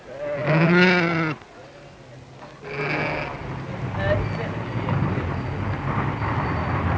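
A sheep bleating once, a long wavering call of about a second, followed by a shorter high call, over the low murmur of a crowd of men talking at a livestock market.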